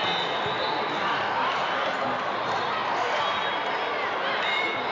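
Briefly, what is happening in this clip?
Busy volleyball tournament hall: a steady babble of many voices from players and spectators across several courts, echoing in the large room, with volleyballs being struck and bouncing and short high squeaks scattered through it.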